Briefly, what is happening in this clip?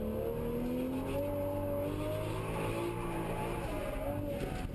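Toyota Supra (JZA80) race car engine heard from inside the cabin, rising in pitch as it accelerates and dropping back at each gear change.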